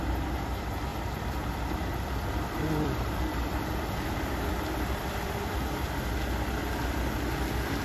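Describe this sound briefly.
Diesel semi-trailer truck pulling a container trailer drives off at low speed. Its engine rumble grows louder as it approaches and passes close.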